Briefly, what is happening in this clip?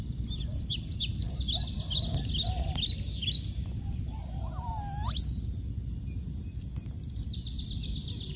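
Outdoor birdsong.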